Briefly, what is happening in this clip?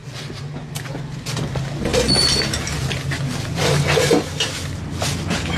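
Pots and metal objects in a shrine being smashed and knocked about: scattered clanks and knocks.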